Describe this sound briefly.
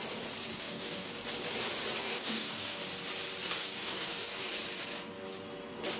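Hoover Breeze Evo bagless upright vacuum cleaner running, a steady motor hum with louder, hissier surges now and then as it works across the floor.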